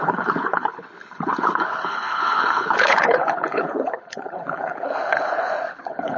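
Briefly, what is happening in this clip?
Scuba diver breathing through a regulator underwater.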